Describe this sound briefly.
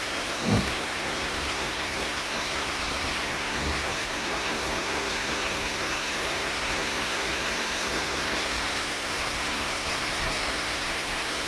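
Heavy tropical rain pouring down steadily, a dense even hiss of downpour.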